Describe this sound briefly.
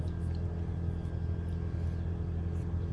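A steady low hum.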